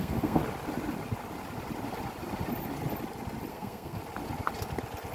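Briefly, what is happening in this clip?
Motorcycle running at low road speed as it is ridden, with wind noise on the microphone.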